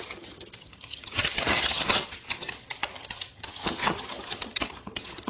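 Thin plastic protective wrap being peeled off a small computer and crumpled in the hands: a dense run of crinkling and crackling, loudest about one and a half seconds in.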